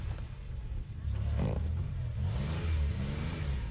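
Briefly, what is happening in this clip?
A 1995 Toyota 4Runner's engine revving up and down under load as the truck crawls over rocks.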